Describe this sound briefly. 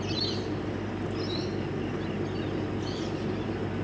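A vehicle engine idling steadily, a low hum made of several constant tones.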